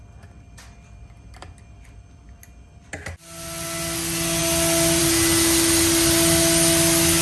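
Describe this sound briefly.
A few light clicks and taps as a mirrored glass cube panel is set in place with a suction-cup lifter.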